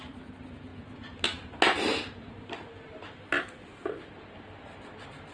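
Colour pencils knocking against the desk and each other as one is put down and another picked up: a sharp tap, a louder clatter about one and a half seconds in, then two lighter knocks.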